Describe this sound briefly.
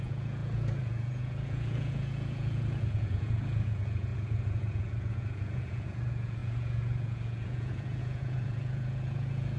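Off-road vehicle engine running steadily as it travels a rough dirt trail, its low drone easing and picking up slightly now and then, with the vehicle rattling over the bumps.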